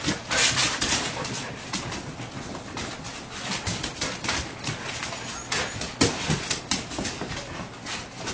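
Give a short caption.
Samoyed mother and her six-week-old puppies at play: puppies whimpering and yipping, with many sharp claw clicks and scrabbling on a wooden floor.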